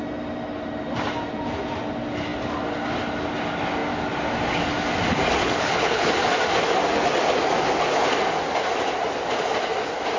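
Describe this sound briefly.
JR Kyushu 783 series electric train, twelve cars, running past on the track.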